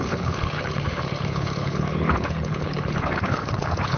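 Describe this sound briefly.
Motorcycle engine running while riding, its note rising and falling several times as the speed changes, with wind buffeting the microphone.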